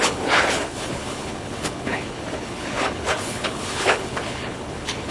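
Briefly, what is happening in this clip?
Thin plastic diffuser sheets of an LCD TV backlight being handled and laid onto the panel frame.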